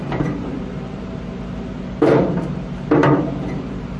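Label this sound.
pencil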